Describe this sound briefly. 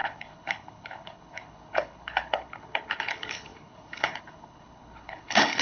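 Small screwdriver working screws out of a plastic toy bulldozer: scattered light clicks and scrapes of the metal tip and screws against the plastic body.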